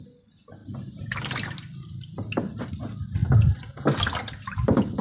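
Water splashing and dripping irregularly in a shallow plastic fish tank that is being drained through a hose.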